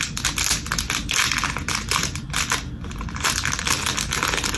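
Small clear plastic packaging bag crinkling in the hands as it is picked open, in quick irregular crackles.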